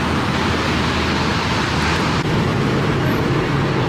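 Steady vehicle noise, a continuous rumble and hiss. A low hum comes in about halfway through.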